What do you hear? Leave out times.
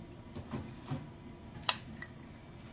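Metal spoon knocking and scraping against a ceramic soup bowl, in a few scattered sharp clinks.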